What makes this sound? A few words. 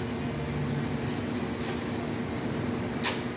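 masonry tools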